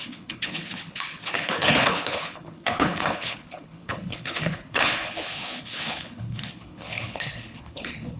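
Paper notebook pages being handled and turned: irregular rustling and rubbing of paper, with a few short taps.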